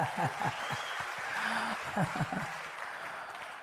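A congregation applauding, with voices mixed in; the clapping dies away near the end.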